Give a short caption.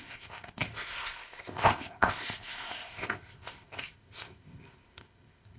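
Hands unboxing and handling toys and their packaging: scattered clicks and taps.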